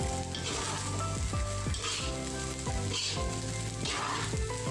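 Fried rice sizzling in a metal wok while a spatula stirs and scrapes it, the sizzle swelling with each stroke about once a second, with light clicks of the spatula on the pan.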